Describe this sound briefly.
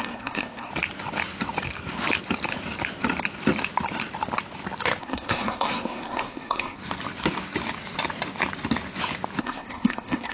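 Dog licking and lapping thick viili out of a plastic tub: an irregular run of wet smacks and clicks of the tongue against the plastic.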